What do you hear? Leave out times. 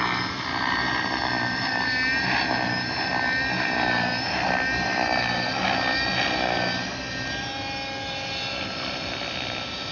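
Thunder Tiger Raptor X50 nitro RC helicopter flying overhead.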